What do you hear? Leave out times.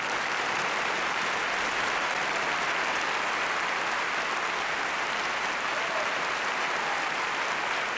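A church congregation applauding steadily.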